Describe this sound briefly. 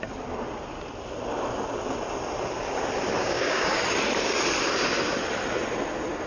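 Hockey skate blades scraping and carving on outdoor rink ice.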